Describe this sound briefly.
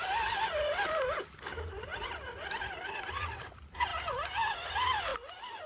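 The electric motor and gearbox of an RGT EX86100 V2 RC crawler whining, the pitch rising and falling as the throttle is worked through mud and water. The whine breaks off and picks up again abruptly several times.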